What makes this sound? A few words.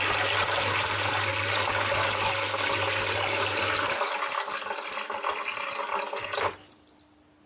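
water pump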